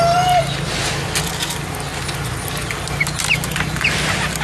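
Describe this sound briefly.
Ducklings peeping while they feed.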